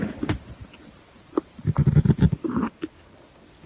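Fingers pressing and working a small metal latch on an old camera case, giving a few sharp clicks and a quick patch of rattling clicks about two seconds in. The catch stays shut: it is being pushed when it has to be slid open.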